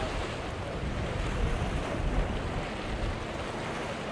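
Wind buffeting the microphone over the wash of choppy water and waves breaking against the rocks, with gusts of low rumble.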